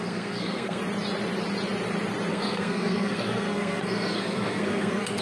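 A steady mechanical hum with a few light metallic clicks from handling a sheet-metal motor cover.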